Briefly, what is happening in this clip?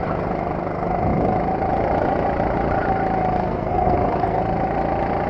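Sodi RT8 kart's four-stroke engine running steadily under throttle, heard from the driver's seat.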